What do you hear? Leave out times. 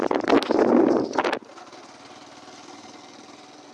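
Grass stems rustling and scraping against the phone's microphone.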